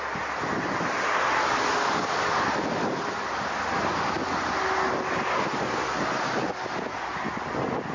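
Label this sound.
jet airliner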